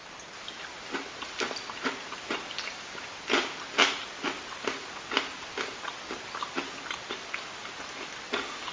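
A person chewing a crunchy mixed nut snack of peanuts, sesame sticks and pretzels: a steady run of faint crunches about two a second, starting about a second in.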